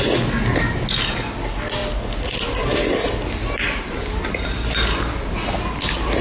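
Close-up eating sounds: a metal spoon clinking against a ceramic bowl and three slurped sips of a dark liquid from the spoon, about three seconds apart.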